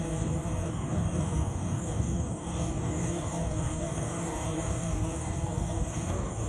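Drone's electric motors and propellers whining steadily, heard from a camera mounted on the drone itself, with a hiss above the whine. The pitch lifts and falls back briefly about six seconds in, as the motors speed up for a moment.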